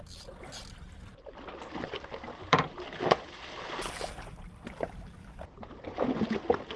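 Water lapping and sloshing against a boat's hull, with two sharp knocks a little over two seconds in and a few lighter knocks near the end.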